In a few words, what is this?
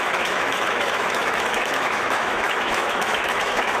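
audience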